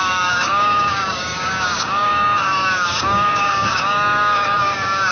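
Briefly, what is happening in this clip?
Dremel rotary tool running with a steady whine as it grinds down a dog's toenails; its pitch dips briefly each time it is pressed to a nail, with short rasps of grinding.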